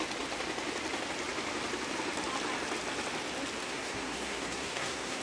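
Steady rain falling on the wet pavement and the tarpaulin canopies of market stalls, an even, unbroken hiss.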